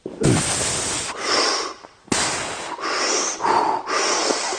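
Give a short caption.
A man taking several hard, noisy breaths in and out, bracing under a 100 kg barbell just before pressing it overhead.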